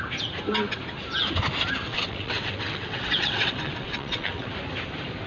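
Birds chirping and calling faintly in short scattered notes, with light clicks and rustles of dry leaves being picked up by hand and dropped into a plastic pot.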